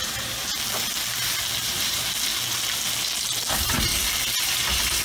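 Sliced mushrooms sizzling softly in melted butter in a nonstick skillet, with a few faint taps as more slices are dropped into the pan.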